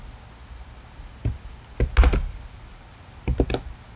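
A few separate keystrokes on a computer keyboard, with near silence between them: one faint press, a short cluster about two seconds in that holds the loudest click, and another short cluster near the end.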